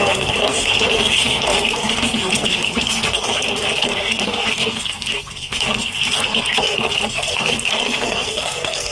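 Tap water running into a bowl of okra pods in a kitchen sink, a steady rush with splashing as a hand swishes and rubs the pods under the stream to wash them.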